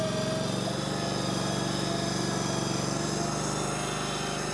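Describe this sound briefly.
Small petrol engine of a shed-moving machine running steadily, with a thin wavering whine riding above its hum.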